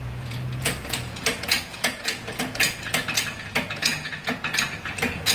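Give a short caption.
Shop press being worked as its threaded ram is lowered toward a wheel hub, ready to press the hub out of a Toyota Hilux front wheel bearing.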